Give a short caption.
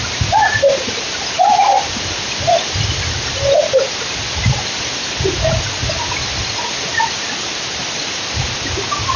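Steady rush of a tall waterfall pouring into a plunge pool, with scattered short faint calls over it and uneven low rumbles.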